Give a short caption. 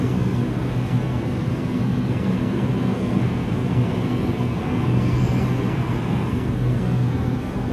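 Sydney Trains double-deck electric train pulling out of an underground platform: a steady low hum from its motors, with wheels running on the rails as the cars move past.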